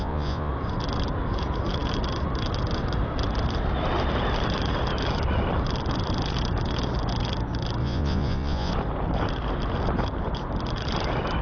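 Wind and road noise on a small action camera held at the window of a moving car: a steady, loud rumble and hiss with no separate events.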